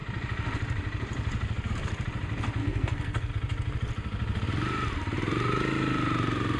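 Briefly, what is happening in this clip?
Honda CRF300L Rally's single-cylinder engine running while riding on dirt and gravel trails, heard from on the bike with heavy wind noise on the microphone.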